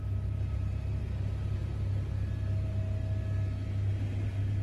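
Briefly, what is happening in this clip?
Airbus H125 helicopter in cruise flight, heard from inside the cabin.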